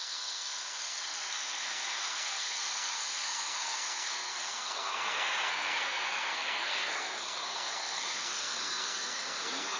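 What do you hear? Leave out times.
Homemade turbojet built from a small junk turbocharger, running with a loud steady rushing hiss.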